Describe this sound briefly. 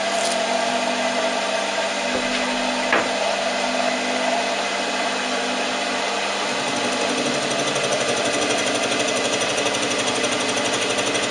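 Optimum D180x300 Vario mini lathe running at about 600–700 rpm with a spinning cutter in the chuck milling an aluminium block.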